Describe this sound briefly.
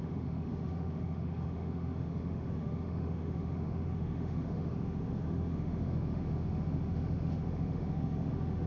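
Cummins ISL9 straight-six diesel engine of a 2009 NABI 416 transit bus running steadily, heard from inside the bus.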